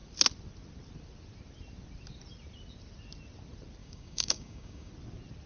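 Small wood campfire crackling: two sharp pops, about four seconds apart, over a quiet background.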